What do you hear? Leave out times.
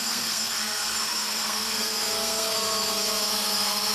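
Hubsan X4 H502E mini quadcopter hovering and manoeuvring, its four motors and propellers giving a steady high whine that wavers and bends in pitch as the motors adjust.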